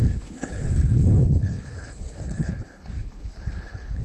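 Footsteps on a dry grassy dirt path with low rubbing thuds from a chest-mounted camera microphone as a person walks, loudest about a second in.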